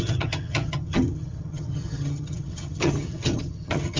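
Plastic engine underbody tray of a Porsche 718 Cayman GTS being shoved forward by hand against the car's underside: a series of knocks and scrapes, a cluster early on and more near the end, over a steady low hum.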